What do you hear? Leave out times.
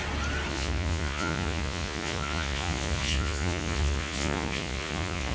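Storm of heavy rain and hail pouring down: a dense steady hiss over a steady low rumble.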